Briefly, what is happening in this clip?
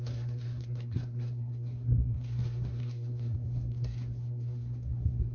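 White plastic mailer pouch crinkling and rustling as it is handled, in irregular bursts with a few soft knocks, over a steady low hum.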